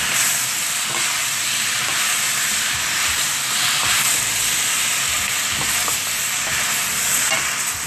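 Shrimp sizzling in butter and oil in a pan, stirred and tossed with two wooden spatulas that knock against the pan a few times. The sizzle cuts off suddenly near the end.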